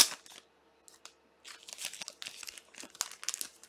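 Trading-card pack wrapper and cards being handled. A sharp crinkling rustle comes just after the start, then a pause, then a run of short crinkles in the second half.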